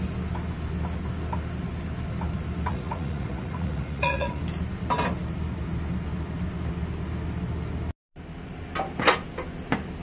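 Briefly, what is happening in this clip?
Kitchen clatter of dishes, glasses and cutlery clinking and knocking over a steady low hum.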